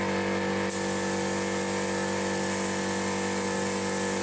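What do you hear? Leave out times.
Air-fed gravity-feed spray gun hissing as 2K paint is sprayed, the hiss stopping and starting several times as the trigger is released between passes, over the steady hum of an air compressor running.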